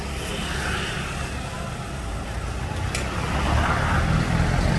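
Hot oil sizzling and bubbling in a wok as a mound of shredded rice-grain batter deep-fries in a wire strainer. Under it runs a low rumble of passing road traffic, which grows louder about three and a half seconds in.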